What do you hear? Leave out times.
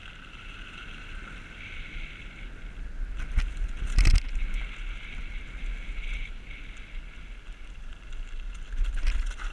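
Bicycle ridden over a rough woodland path, heard from a camera on the bike.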